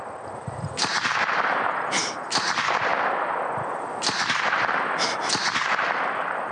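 A string of gunshots, several sharp reports at uneven intervals, some in quick pairs, each trailing off in a long rolling echo.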